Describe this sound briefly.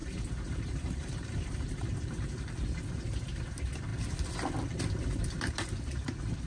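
Wood fire burning in the open mouth of a clay stove.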